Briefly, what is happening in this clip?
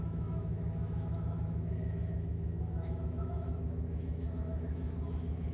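A diesel train engine idling, a loud, steady low rumble.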